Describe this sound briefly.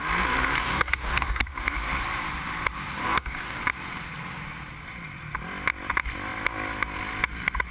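Motocross bike engine revving hard and dropping back again and again through the gears as it rides over the dirt track, with wind buffeting the helmet-mounted microphone and knocks from the bumps.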